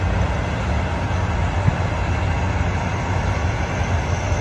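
Steady low rumble of heavy construction machinery running, crawler cranes and a wheel loader at work, with a small knock about two seconds in.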